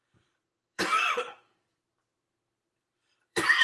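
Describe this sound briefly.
A man coughing, his throat burning from a just-eaten Trinidad Moruga Scorpion chili pepper.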